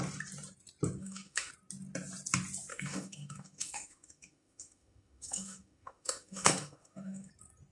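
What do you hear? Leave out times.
Hands massaging baharat spice marinade into whole zubaidi (silver pomfret) in a plastic basin: faint wet squelches, slaps and drips of fish and sauce, coming irregularly.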